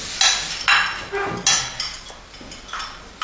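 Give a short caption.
Dishes and cutlery clinking: a series of a dozen or so sharp clinks with brief ringing as china bowls, plates and utensils are gathered up and knocked together after the meal.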